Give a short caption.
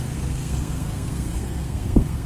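Road vehicle engine running by on the road beside the railway crossing, a steady low rumble, with a few sharp knocks.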